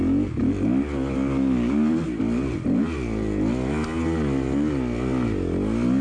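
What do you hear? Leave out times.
Enduro dirt bike engine, ridden on the throttle.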